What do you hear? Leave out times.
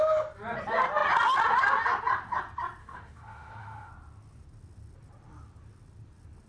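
Audience laughter.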